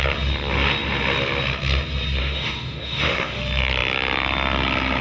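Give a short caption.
Mikado Logo electric RC helicopter flying, its rotor and motor making a steady high whine.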